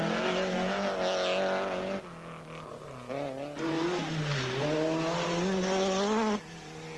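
Rally car engines revving hard through a night stage, the pitch climbing and dropping again and again with throttle and gear changes. The sound drops suddenly about two seconds in and again near the end.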